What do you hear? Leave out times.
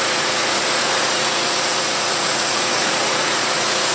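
Pressure washer running steadily, its water jet from a general-purpose nozzle spraying onto a car's wheel and body panels to rinse off foam: a steady hum under the hiss of the spray.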